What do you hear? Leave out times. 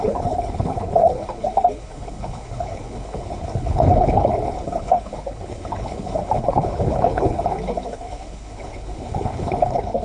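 Underwater sound picked up by a submerged camera in its waterproof housing.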